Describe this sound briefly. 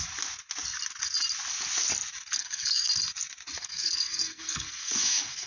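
A kitten scuffling with a small toy rat on a cloth lap close to the phone: continuous rustling and scratching of fabric, broken by many irregular small clicks and taps.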